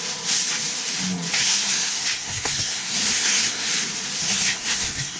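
Plastic shopping bags rustling and crinkling in irregular bursts as groceries are handled and unpacked, with a few light knocks.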